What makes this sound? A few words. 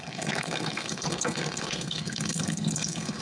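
faucet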